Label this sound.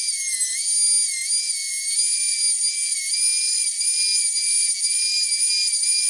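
planer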